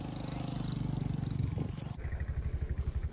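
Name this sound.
engine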